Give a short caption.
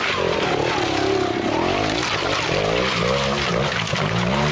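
Trials motorcycle engine revving up and down in quick throttle blips as the bike climbs over rocks, passing close by.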